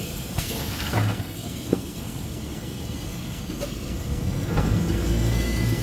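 XY-TQ-A-E toilet paper rewinding machine running, paper web winding over its rollers: a steady mechanical hum with a few sharp clicks at irregular intervals. The low rumble grows louder about five seconds in.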